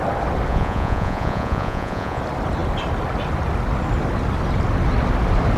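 Steady low rumble of wind buffeting an outdoor cam microphone, growing a little louder near the end, with a few faint, short, high bird chirps.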